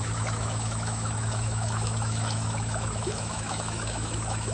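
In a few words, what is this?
stream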